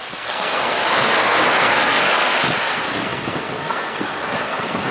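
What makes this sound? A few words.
ocean waves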